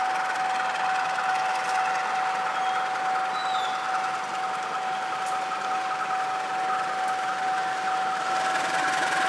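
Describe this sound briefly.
KAI diesel locomotive running as it hauls a passenger train slowly along the track, with a steady high-pitched whine over a constant mechanical hum.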